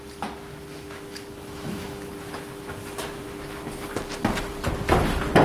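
Footsteps of a bowler running in on artificial turf in an indoor cricket net, a few quick footfalls growing louder near the end. A steady hum runs underneath.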